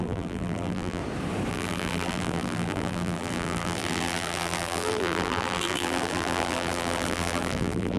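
Heavy road traffic passing close by: concrete mixer trucks' diesel engines running, with motorcycles among them. A rushing tyre noise swells about halfway through as a vehicle goes past, over wind noise on the microphone.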